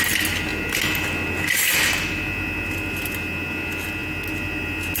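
Glass pipettes clinking against a metal pipette canister as they are drawn out: a few sharp metallic clinks with a light ring, the loudest at the start and another just under two seconds in.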